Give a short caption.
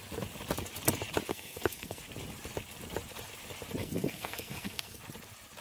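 Mountain bike rolling downhill over a rough dirt track: tyres rumbling.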